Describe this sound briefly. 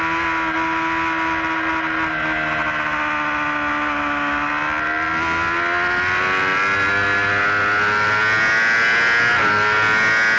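Yamaha R6 sport bike's inline-four engine running at speed: the engine note sags slightly as the bike slows through a long corner.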